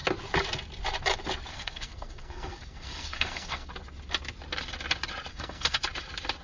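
Paper rustling and crinkling as a sheet is picked up and handled, in many quick irregular crackles, over a low steady hum.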